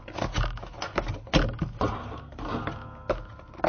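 Irregular clicks and light taps of things being handled on a desk, about a dozen over a few seconds.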